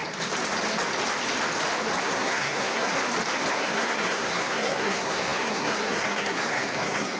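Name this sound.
audience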